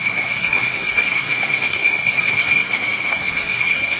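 Insects trilling in a steady, high-pitched, finely pulsing chorus, with a few faint ticks.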